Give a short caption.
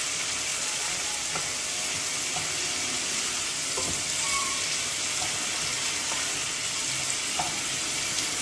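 Shredded cabbage sizzling steadily in oil in a nonstick pan as a wooden spatula stirs it, with a few light knocks of the spatula against the pan.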